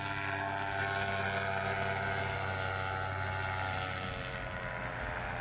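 Paramotor engine and propeller running overhead, a steady buzz that drops slightly in pitch and fades over the second half as the powered paraglider flies off.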